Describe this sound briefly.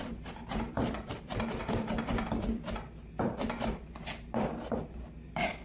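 Chef's knife chopping onion finely on a plastic cutting board.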